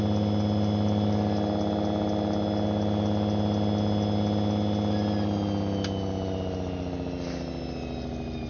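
Home-built dual-rotor air raid siren, belt-driven by a universal washing-machine motor, sounding a steady, low resonant tone at reduced speed, then winding down with slowly falling pitch and loudness from about five seconds in. A light clicking from the laminated belt edge running over the pulleys goes with it.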